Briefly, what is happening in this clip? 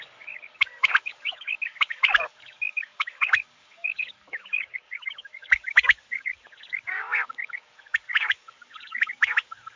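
Common quail calling: a busy, irregular run of short, quick chirping notes with a few louder sharp calls among them.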